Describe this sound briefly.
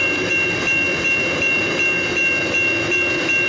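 Loaded grain hopper wagons rolling past on the rails, with a level crossing bell ringing over them.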